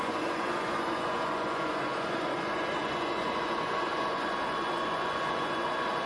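Littleford FM300D plow mixer running: its 7.5 hp drive turning the plow shaft gives a loud, steady noise with several constant tones that hold unchanged throughout.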